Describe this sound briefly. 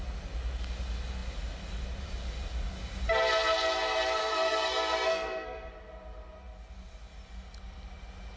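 Norfolk Southern diesel freight locomotive's multi-chime air horn sounding a long blast, a shorter one and another long blast.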